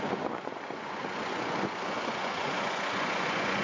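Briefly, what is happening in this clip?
Road traffic going by.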